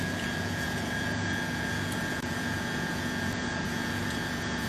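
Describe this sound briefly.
Steady machine hum, a low drone with a constant thin whine above it and a faint regular pulsing in the low end.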